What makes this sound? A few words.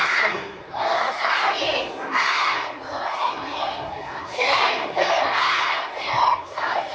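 children's chorus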